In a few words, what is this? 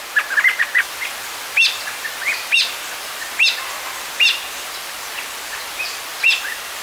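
thrush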